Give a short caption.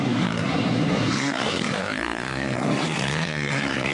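Several motocross bikes racing, their engines revving up and down in overlapping rising and falling whines.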